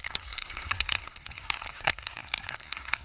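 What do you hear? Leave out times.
Heavy rain spattering on a motorcycle-mounted camera while riding, a dense crackle of drops over a steady rush, with a low rumble of wind and the Yamaha XTZ 125's engine beneath.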